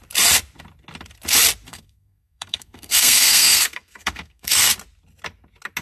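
Cordless impact driver run in four short bursts, the third held for most of a second, backing out a 7 mm glove-box bolt.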